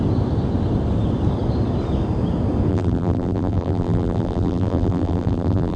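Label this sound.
bird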